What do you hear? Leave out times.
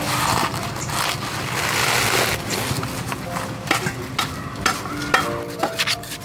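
A large knife chopping into a coconut's fibrous husk.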